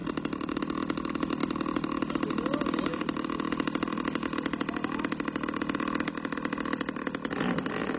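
Small engine of a model fishing boat running steadily with a fast, even putter while the boat tows a round basket boat.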